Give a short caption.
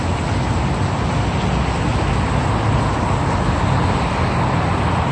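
Steady city background noise.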